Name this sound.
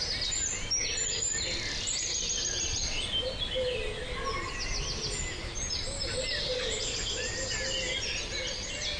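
birds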